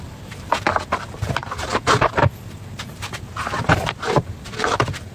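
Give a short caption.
Kitchen handling noises: after a short lull, a string of light knocks and clicks with brief rustles as a thin crepe is laid on a stack and a plastic electric crepe maker is lifted and tipped over its batter dish.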